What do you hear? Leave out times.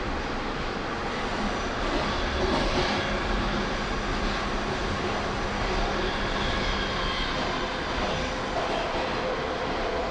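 Moscow metro train running through a tunnel, heard from inside the car: a steady, loud rumble and rush of wheels on rail, with a faint, even hum beneath it.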